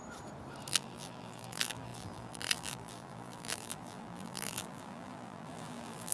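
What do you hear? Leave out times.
Leatherman Wave multi-tool's knife blade shaving thin curls off a wooden stick for fine tinder.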